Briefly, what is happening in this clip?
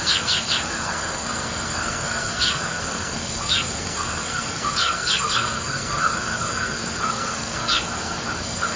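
Dusk countryside chorus of calling birds and insects.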